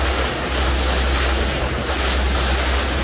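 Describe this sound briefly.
Wind buffeting the microphone in gusts, over the rush and splash of sea water along the hull of a moving boat.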